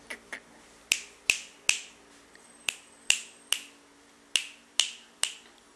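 A series of about eleven sharp clicks in loose groups of two or three, each ringing briefly.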